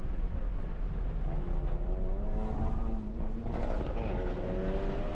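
Tesla Model 3 at track speed heard from inside the cabin: steady road and wind noise as the car brakes for a corner and accelerates out. A wavering whine in several pitches rises about one and a half seconds in.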